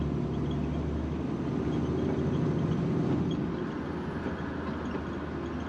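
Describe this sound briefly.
Garbage truck's engine running, heard from inside the cab as the truck drives on, its pitch rising and falling with speed.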